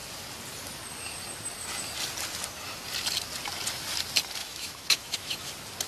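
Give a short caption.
Small wood campfire crackling.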